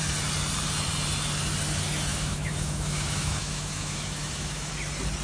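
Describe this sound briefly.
Hand-pump pressure foam sprayer: a few last pump strokes.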